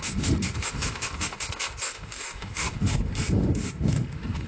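Socket ratchet wrench clicking rapidly as a bolt on the pit bike's plastics is turned, about six to seven clicks a second, stopping near the end, with some low dull bumps underneath.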